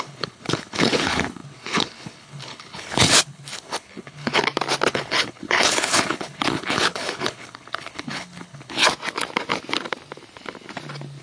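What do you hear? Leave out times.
Handling noise from a phone with a finger pressed against it: irregular rubbing, rustling and sharp clicks.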